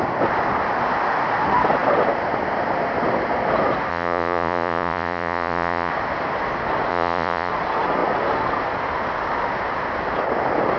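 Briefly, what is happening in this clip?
Steady rush of airflow over a camera microphone in paraglider flight, a continuous noise with a few slight swells.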